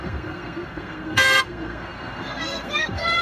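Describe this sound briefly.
Car horns tooting as a convoy of cars drives past over a steady engine and road rumble.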